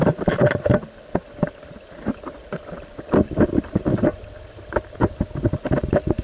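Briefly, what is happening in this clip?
Mountain stream heard through a camera held underwater: moving water with many knocks and clicks and a steady hum.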